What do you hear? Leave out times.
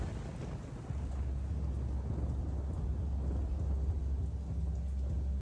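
Tense dramatic soundtrack.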